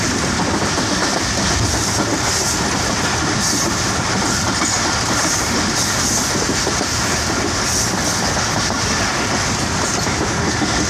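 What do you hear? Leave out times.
Passenger train running along the track, heard from on board through an open window: a loud, steady noise of the wheels on the rails.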